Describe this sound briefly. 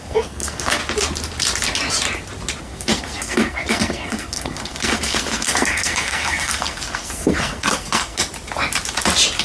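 Clear plastic wrapping crinkling and crackling as a rolled, plastic-wrapped dog bed is handled and unwrapped.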